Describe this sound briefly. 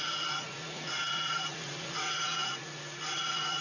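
CNC milling machine cutting an aluminium part under flood coolant.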